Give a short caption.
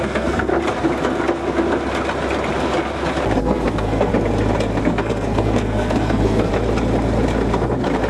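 A hydraulic excavator's diesel engine runs with a steady drone.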